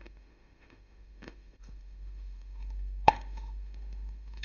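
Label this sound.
chewing chalk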